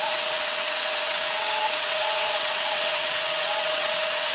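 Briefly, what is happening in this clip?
NymoLabs 710 W trim-router spindle on a CNC router, running at a steady high whine while a V-bit engraves lettering into a wood board.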